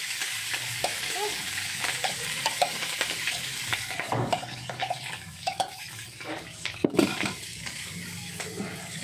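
Leftover cooked rice going into hot oil and browned garlic in a wok, sizzling, with a metal spoon knocking and scraping against the bowl and pan. The sizzle is strongest at first and dies down about halfway through, while the knocks and scrapes carry on.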